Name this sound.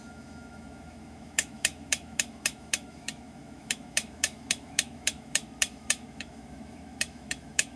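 toy drill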